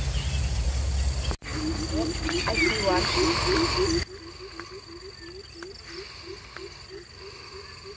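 An animal calls a rapid run of short, low, repeated notes, about four or five a second. It starts about one and a half seconds in and keeps going, over a steady high-pitched insect drone. A low rumble covers the first half and stops suddenly about four seconds in.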